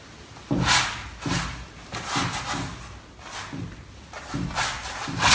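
Oil-paint brush swishing and scraping across the painting surface in a run of short strokes, starting about half a second in, the loudest one near the end.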